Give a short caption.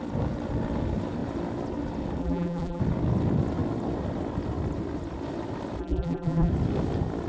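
Mi-8 helicopter hovering, its main rotor and twin turboshaft engines running loud and steady, over an uneven low rumble.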